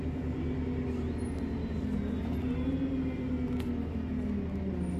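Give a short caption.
Alexander Dennis Enviro 200 MMC single-deck bus heard from inside the saloon while under way: a steady low engine and drivetrain drone whose pitch slowly rises and falls as the bus speeds up and slows.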